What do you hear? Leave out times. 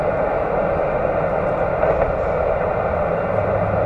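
Steady hiss of static from a ham radio receiver's speaker while it is tuned to an empty moment on the band, before the other station starts talking.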